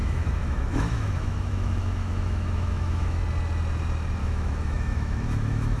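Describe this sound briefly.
Triumph T100 parallel-twin engine running at road speed, heard from on the motorcycle over road and wind noise.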